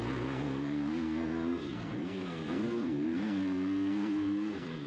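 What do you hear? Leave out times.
Motocross bike engine at full throttle as the rider accelerates along the track, the engine pitch climbing and falling back several times with gear changes and throttle lifts.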